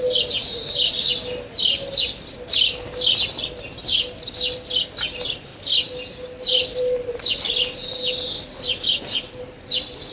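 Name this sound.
birds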